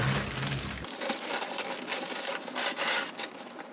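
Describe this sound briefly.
Plastic packaging crinkling and rustling in several bouts separated by short pauses, with some tearing, as parcels in plastic mailer bags and plastic wrap are opened and handled.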